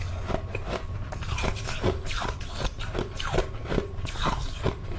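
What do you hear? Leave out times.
Close-miked crunching of hard ice balls being bitten and chewed: a dense, continuous run of sharp cracks and crunches.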